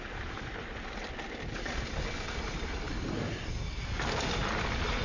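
Mountain bike setting off down a dirt flow trail: tyres rolling on dirt and wind rushing over the microphone, getting louder as speed builds, with a brighter rush from about four seconds in.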